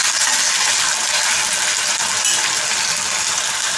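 Diced potatoes sizzling steadily in hot oil in a wok, stirred with a steel ladle that gives a few light clicks against the pan.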